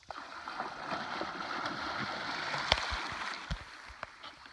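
Water churning and splashing as a dolphin rushes along the surface right beside the kayaks: a rushing, gurgling wash that starts a moment in, with a sharp splash a little past the middle, then fades.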